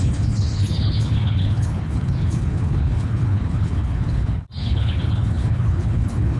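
A small bird chirping in quick runs of high notes, once near the start and again about four and a half seconds in, over a steady low background rumble. The sound drops out briefly about four and a half seconds in.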